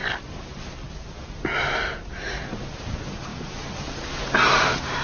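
A heavily pregnant woman gasping sharply three times, about two and a half seconds apart, as labour begins.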